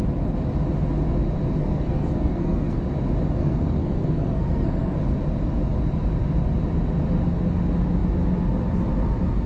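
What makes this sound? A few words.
airliner cabin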